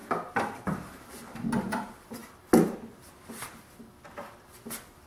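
Hands working inside a wooden sander cabinet: a series of knocks, clunks and rubbing, the loudest a sharp knock a little under three seconds in, then lighter clicks.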